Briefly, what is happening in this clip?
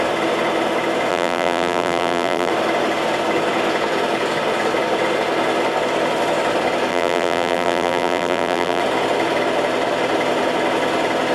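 Home-movie film projector running with a steady mechanical whir and clatter.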